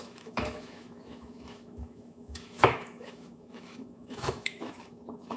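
Chef's knife cutting watermelon into cubes, the blade knocking lightly on a plastic cutting board about five times at uneven intervals, the loudest about two and a half seconds in.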